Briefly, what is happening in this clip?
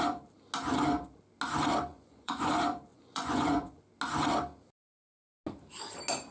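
Hand file (a multifile) filing the flat face of an aluminium block in even back-and-forth strokes.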